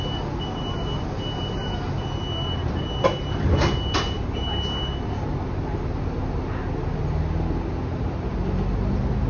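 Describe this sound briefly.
Inside the lower deck of an Alexander Dennis Enviro500 Euro 5 double-decker bus: the diesel engine idles with the bus standing.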